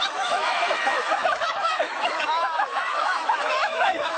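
A crowd of soldiers laughing and shouting over one another, many voices at once.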